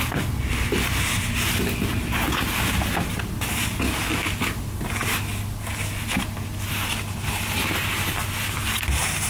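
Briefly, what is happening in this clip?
Kimono obi sashes rustling and swishing as they are handled, laid out and smoothed flat by hand, with scattered light taps and scrapes. A low steady hum runs underneath.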